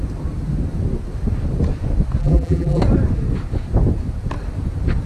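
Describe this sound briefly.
Wind buffeting an outdoor microphone.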